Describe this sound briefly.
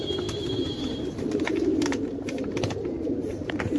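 Several pigeons cooing continuously, their low warbling calls overlapping, with repeated short squirts from a hand trigger spray bottle.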